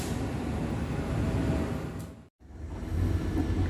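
Steady low rumble of passenger trains standing at a station platform. About two and a half seconds in it cuts off suddenly, and a steadier low hum from inside a passenger coach follows.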